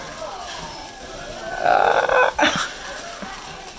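A woman's strained, wheezy breath as she winces, pulling a peel-off face mask off her skin, with a short sharp sound a little past halfway.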